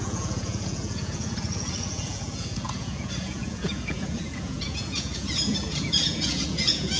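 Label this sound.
monkey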